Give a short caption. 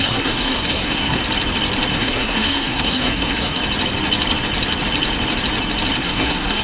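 K'nex four-cylinder model engine running steadily: its plastic gears and moving parts make an even, rapid clicking whir with no change in pace.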